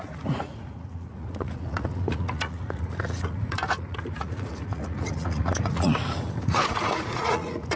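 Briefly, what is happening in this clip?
Scattered knocks, clicks and scraping of broken concrete, wood and debris underfoot and being handled while picking through rubble, over a steady low rumble.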